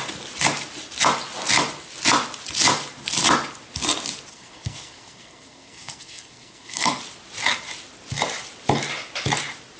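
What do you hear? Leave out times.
A chef's knife chopping fresh cilantro on a wooden cutting board.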